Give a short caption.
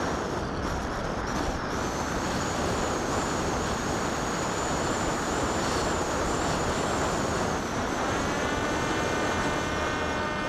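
Popwing foam flying wing's electric motor and propeller whining steadily over rushing wind, heard from the onboard camera.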